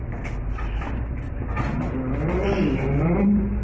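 A man's drawn-out groans of effort, wavering up and down in pitch and loudest near the end, as he strains to move himself in a wheelchair. A low steady hum runs underneath.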